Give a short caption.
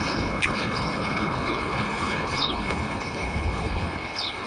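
Outdoor ambience.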